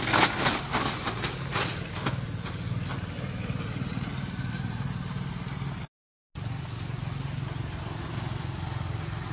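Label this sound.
plastic sheet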